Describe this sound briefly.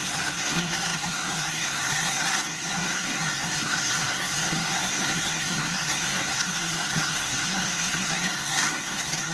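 KitchenAid KFP1333 13-cup food processor motor running steadily as the dough blade kneads a ball of bread dough around the bowl.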